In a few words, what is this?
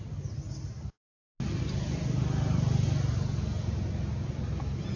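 ambient rumble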